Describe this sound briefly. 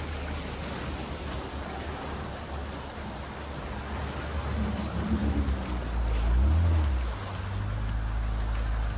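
Steady rushing and splashing of water thrown up by a Honda Ridgeline's front tyre as the truck drives through a shallow creek, heard close to the wheel.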